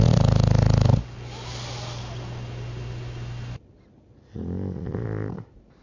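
English bulldog snoring in its sleep: a loud rattling snore for about two seconds, then a quieter drawn-out breath with a low hum. After a cut about three seconds in, a shorter, quieter snore from a sleeping pug.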